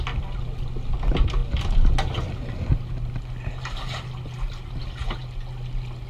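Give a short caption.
Water sloshing and trickling against a boat hull over a steady low hum, with scattered clicks and knocks as fishing rods are handled.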